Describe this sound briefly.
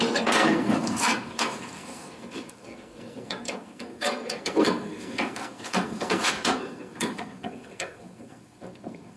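Hands working small metal parts inside a furnace's burner compartment, threading a new thermocouple's sleeve into the pilot holder: irregular clicks, taps and scrapes.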